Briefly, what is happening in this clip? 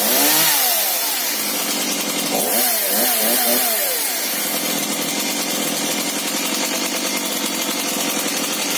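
Brand-new Stihl MS 170 two-stroke chainsaw running at idle on its first start.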